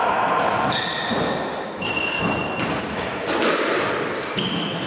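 Squash ball being hit in a rally: a series of sharp knocks off racket and walls, about one a second, several of them followed by a brief high ringing tone.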